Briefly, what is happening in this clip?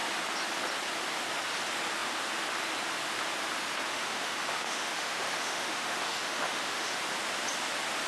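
Steady rush of flowing water from a mountain stream, a constant even hiss, with a few short clicks scattered through it.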